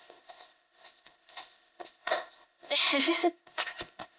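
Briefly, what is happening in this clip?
Toy ponies being handled and pushed about on a table smeared with toothpaste: scattered taps and clicks, with a few short scraping, squishing noises.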